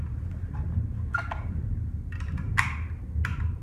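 A few sharp metallic clicks and clatters from hands handling shooting gear on a workbench, spaced roughly a second apart, over a steady low hum.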